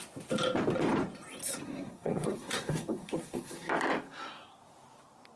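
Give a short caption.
A new polyurethane bandsaw tyre being levered and stretched onto a 20-inch cast iron wheel with a hand tool: irregular scrapes, rubbing and clicks of the tool and rubber against the rim.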